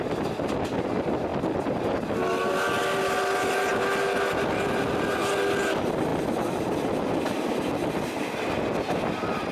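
Steam whistle of the C61 20 steam locomotive blowing one long chord-like blast of about three and a half seconds, heard through an open coach window. Beneath it the coaches run with a steady rumble and the clatter of rail joints on jointed (not long-welded) track.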